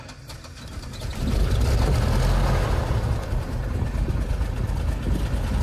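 The left engine of a Cessna T310R, a turbocharged six-cylinder Continental, turning over on its starter and then catching about a second in, settling into a steady idle just after start. Heard from inside the cockpit.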